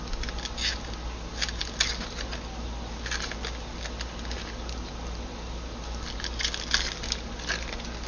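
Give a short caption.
Foil trading-card packs being torn open and crinkled by hand, faint scattered tearing and rustling with a few sharp clicks.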